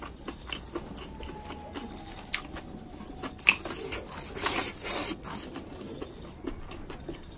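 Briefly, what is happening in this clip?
Close-up eating sounds of a person eating curry and rice with the hand: wet chewing and lip smacks, with fingers working the food on a steel plate, as a string of irregular clicks and smacks.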